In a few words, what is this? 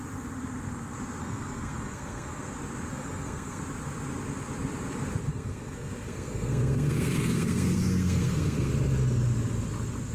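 car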